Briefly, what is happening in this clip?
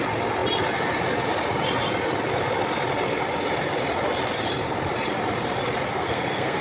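Steady roar of a handheld twin-tip butane brazing torch flame heating the copper pipe joints of an AC condenser coil.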